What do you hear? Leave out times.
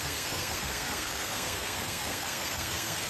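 Waterfall rushing.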